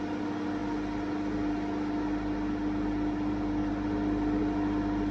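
Inline duct fan running steadily at reduced power, set to about half by a plug-in dimmer: a steady hum with a held droning tone over an even rush of air.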